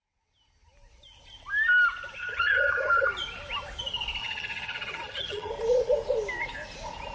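A chorus of several wild birds chirping, whistling and trilling together, fading in from silence about a second in.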